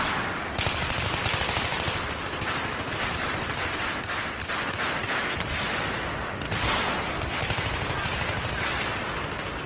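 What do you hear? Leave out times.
Battle scene of continuous rapid gunfire with machine-gun bursts, broken by several heavy blasts.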